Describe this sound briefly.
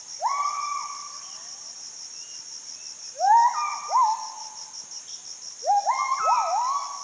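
Müller's gibbons (Bornean gibbons) calling.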